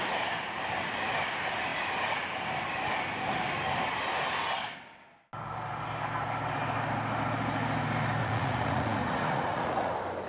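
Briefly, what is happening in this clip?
Trains running through a railway station: the steady rolling rush of wheels on rail.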